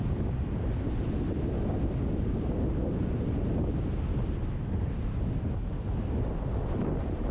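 Ocean surf breaking in the shallows and foam washing up over the sand, with strong wind buffeting the microphone in a steady low rumble.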